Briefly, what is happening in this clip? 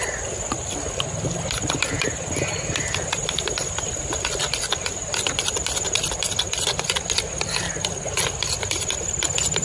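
A metal utensil stirring a thick yogurt-and-herb sauce in a bowl.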